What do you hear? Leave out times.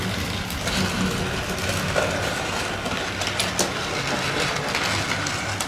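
Battery-powered toy bus running along a plastic track, its small motor whirring steadily, with a few short plastic clicks of toy cars being handled.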